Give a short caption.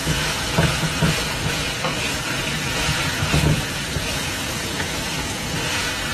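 Chicken, cabbage and carrots sizzling in a frying pan while being stirred, the utensil knocking against the pan at irregular moments.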